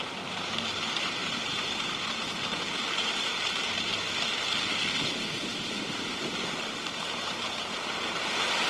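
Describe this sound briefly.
Steady rushing hiss of skis sliding downhill over snow.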